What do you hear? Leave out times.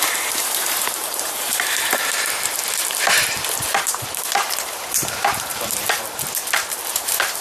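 Batoning.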